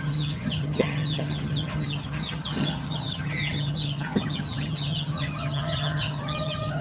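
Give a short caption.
Chickens clucking in the background, over a dense, fast chatter of short high chirps.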